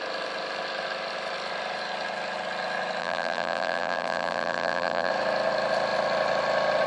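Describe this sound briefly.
Bedini-style pulse motor running, its rotor spinning with a steady mechanical hum made up of several held tones.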